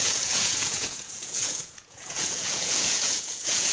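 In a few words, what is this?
space blanket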